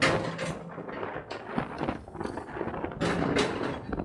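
Hydraulic excavator working rock at the water's edge: its engine runs under loud, irregular knocks and crashes. Two sharp crashes come close together near the start, and two more about three seconds in.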